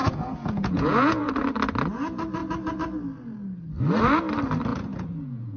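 Lamborghini Huracán's 5.2-litre V10 revved hard while parked, with about four sharp rev blips that each climb quickly and then fall away. Sharp crackles come through around the revs.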